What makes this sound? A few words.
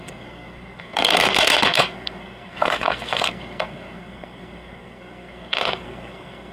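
playing cards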